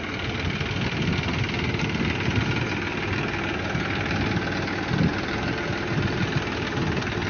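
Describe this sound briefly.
Massey Ferguson 1035 DI tractor's three-cylinder diesel engine running steadily as the tractor works a dozer blade through loose sand.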